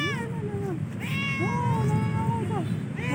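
Domestic cat meowing about three times in rising-and-falling calls, the middle one the longest, over a steady low background rumble.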